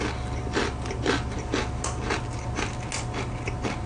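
Close-miked chewing of a crunchy cookie: a steady run of crisp crunches, about two or three a second, with two sharper cracks about two and three seconds in.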